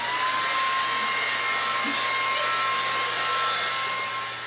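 Handheld hair dryer switched on: its motor whine rises to a steady pitch within a fraction of a second, then it blows steadily with a loud airy rush, a little quieter near the end.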